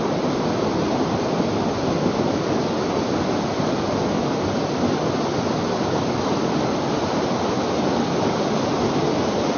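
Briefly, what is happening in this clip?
Steady rush of a waterfall pouring onto rock and into its plunge pool. It is a fall with a large flow of water.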